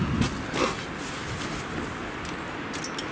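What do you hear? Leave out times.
Steady wind noise through a snowy forest, with a few light clicks and crunches scattered through it.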